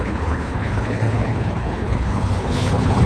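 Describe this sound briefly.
Road traffic: motor vehicles passing on a road.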